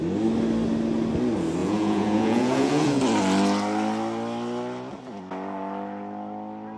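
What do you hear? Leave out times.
Drag-race car engines revved up and down at the starting line.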